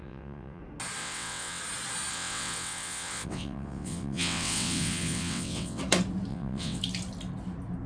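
Water running from a tap, starting suddenly about half a second in. A few seconds later a low steady hum joins it, with short handling knocks on top.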